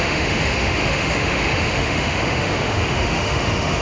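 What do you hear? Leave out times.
Steady rushing of river water through a rocky gorge, with wind buffeting the microphone.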